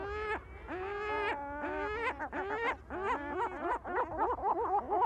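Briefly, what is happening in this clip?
A single lesser black-backed gull giving its 'choking' call at high intensity, the call of the gull's territorial choking display.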